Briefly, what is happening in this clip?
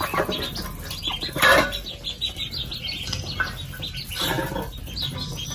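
Ducklings peeping continuously while feeding.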